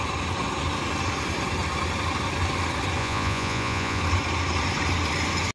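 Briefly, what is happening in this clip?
Farm machinery engines running steadily: a tracked rice-hauling cart and combine harvesters working the rice field.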